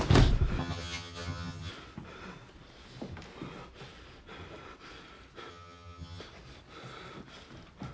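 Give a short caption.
Pistol shots fired in a small room.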